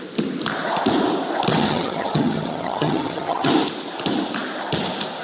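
Jump rope doing double unders: sharp clicks of the rope ticking on a hard floor, each jump's landing a low thud, in an even rhythm of about three jumps every two seconds.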